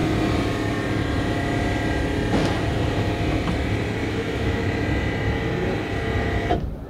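Electric lift motor of a motorhome's drop-down bed over the cab, running steadily as it lowers the bed: a quiet, even hum with a thin high tone, stopping about six and a half seconds in.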